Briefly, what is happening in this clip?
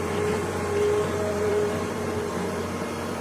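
Old Hitachi EX200 crawler excavator working: its diesel engine runs with a steady low hum and a higher whine that swells now and then, with scattered sharp knocks from the machine as it digs.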